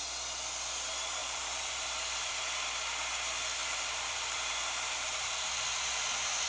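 Rapido N scale Turbo Train model's onboard sound decoder playing its gas-turbine engine sound through a small speaker: a steady turbine hiss and whine over a low hum. It grows slowly louder as the train pulls away in reverse.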